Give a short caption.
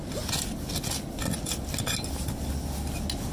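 A steel digging knife chopping and scraping at frozen ground under icy wood-chip mulch: an irregular run of sharp clicks, chips and scrapes of metal on ice and frozen soil.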